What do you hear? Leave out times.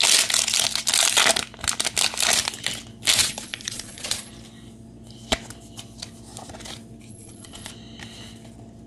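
Foil wrapper of a Pokémon trading-card booster pack being torn open and crinkled by hand.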